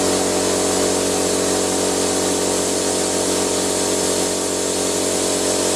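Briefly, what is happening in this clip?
Small electric air compressor switched on and running, a steady loud motor-and-pump hum with a hiss over it, pumping up its tank.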